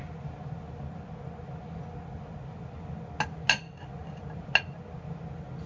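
Steel bolts clinking against a ceramic plate as they are tipped over: four sharp clinks, starting about three and a half seconds in and spread over two and a half seconds, over a steady low hum.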